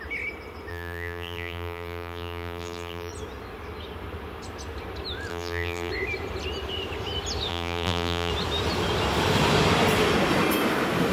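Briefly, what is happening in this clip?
Birds chirp.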